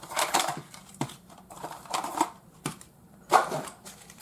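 Packaging of a Sportsclix figure box being torn open and crinkled by hand, in several short rustling bursts, the loudest about three and a half seconds in.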